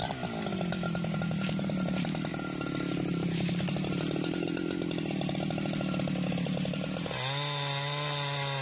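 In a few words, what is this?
chainsaw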